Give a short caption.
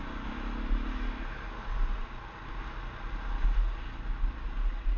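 KTM LC4 single-cylinder four-stroke engine pulling a dirt bike over a motocross track, rising and falling with the throttle in repeated bursts. Knocks and clatter from the bike and the ground over the bumps.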